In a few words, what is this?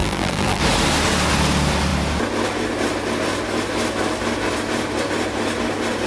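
machine hum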